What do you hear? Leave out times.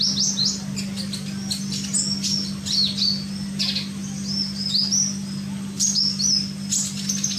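Olive-backed sunbird singing.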